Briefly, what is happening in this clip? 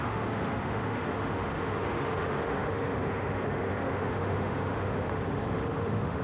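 North American T-6 Texan's radial engine running at low power as the plane lands and rolls out, a steady low drone over a broad rushing noise.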